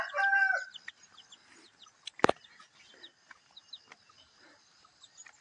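A rooster crowing, its call ending about half a second in, followed by a single sharp click. Faint high chirping goes on behind.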